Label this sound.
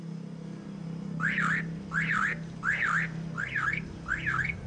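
myna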